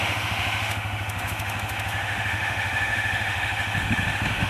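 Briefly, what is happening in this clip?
ATV engine running under load, its pitch rising and falling with the throttle, as it drives a front-mounted loader bucket into a pile of wood chips and climbs a ramp onto a trailer.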